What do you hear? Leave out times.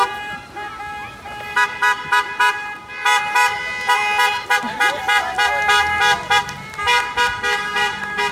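Car horns honking from passing cars: three long held honks.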